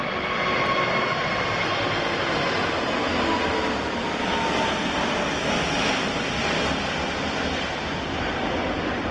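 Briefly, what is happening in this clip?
Jet noise from a Qantas Airbus A380's four Rolls-Royce Trent 900 turbofans at takeoff power as it climbs out.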